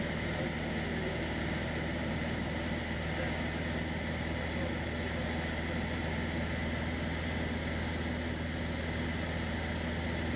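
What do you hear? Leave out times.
Single-engine light aircraft's piston engine and propeller droning steadily, heard from inside the cockpit, with a deep hum and no change in pitch or level.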